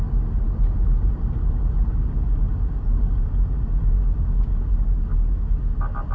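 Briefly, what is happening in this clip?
A car driving, heard through a dashcam: a loud, steady low rumble of engine and road noise.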